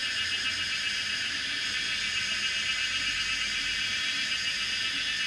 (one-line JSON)
{"title": "Taomi Ln., 桃米里茅埔坑 - In front of the temple square", "date": "2016-05-16 16:46:00", "description": "Cicadas cry, The sound of water, Traffic Sound, In front of the temple square\nZoom H2n MS+XY", "latitude": "23.94", "longitude": "120.94", "altitude": "524", "timezone": "Asia/Taipei"}